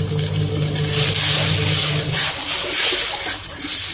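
Watery oyster-sauce mixture in a stainless steel wok, sizzling and splashing as a metal spatula stirs and scrapes it several times. A low steady hum runs under the first half and stops about two and a half seconds in.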